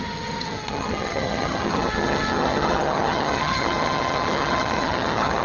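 Electric motor and propeller of a Dynam Snow Bird RC plane whining, heard from a camera on the plane with wind rushing past. The pitch sinks slightly, then rises about two and a half seconds in as the motor speeds up.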